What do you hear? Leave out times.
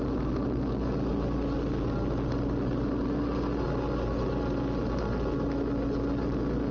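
Riding lawnmower engine running steadily under load while cutting grass.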